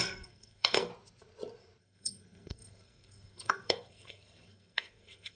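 A steel spoon clinking and tapping against a stainless steel mixer-grinder jar as salt is spooned in on top of the spices: a scattering of short, irregular clinks.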